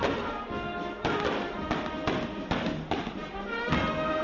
01Ferrel, Portugal. Festa em honra de nossa senhora de Guia. A.Mainenti